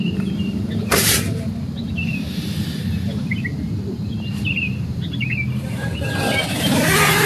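Outdoor campground ambience: a steady low hum with scattered short, faint high chirps, a single sharp click about a second in, and louder rustling that builds near the end.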